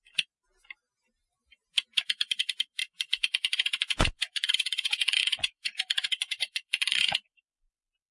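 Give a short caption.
Clock mainspring winder being worked by hand: a few sharp metal clicks.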